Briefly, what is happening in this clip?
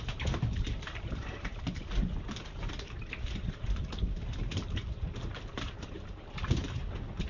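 Wind buffeting the microphone and water slapping against a boat hull, an uneven low rumble broken by many small knocks and splashes.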